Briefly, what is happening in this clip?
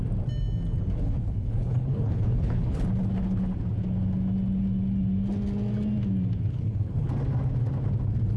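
Volkswagen engine running as the car drives a rough dirt track, heard from inside the cabin.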